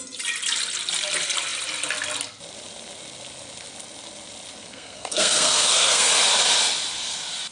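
Water poured from a steel vessel into a stainless steel pot, splashing and gurgling as the pot fills, for about two and a half seconds. A quieter steady hiss follows. About five seconds in, a much louder rushing hiss starts and fades away over the next two seconds.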